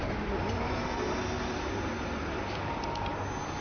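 Steady rumble of road traffic and vehicle engines beside a street, with a few light clicks about three seconds in.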